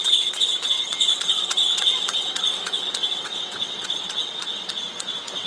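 Horse-drawn cart passing on a street: irregular sharp hoof clicks on the road over a steady high-pitched shrill ringing, which cuts off abruptly near the end.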